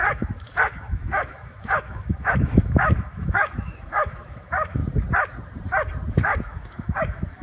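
A dog barking in a steady rhythm, about two barks a second, at the protection helper: the hold-and-bark of IPO protection work, in which the dog guards the helper with barking until the handler comes up.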